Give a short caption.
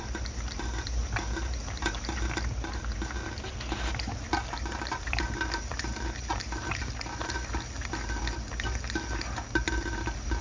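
Cat lapping water from a thin trickle running out of a kitchen faucet: many quick, soft, wet tongue clicks over the faint sound of running water.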